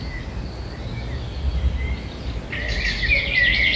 Soundscapes > Urban
Roadside recording with phone microphone, 8pm in April. Finland. Various birdsong and woodpeckers, intermittent traffic, some human voices.